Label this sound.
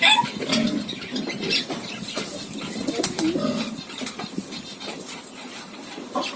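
chicken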